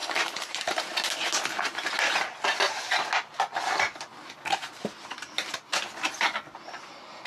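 Cardboard box and clear plastic blister packaging of a headlamp being handled and slid apart: a quick run of crinkles, scrapes and taps that thins out near the end.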